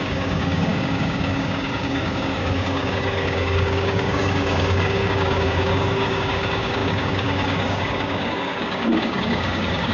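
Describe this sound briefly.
Scania R520's V8 diesel engine idling steadily.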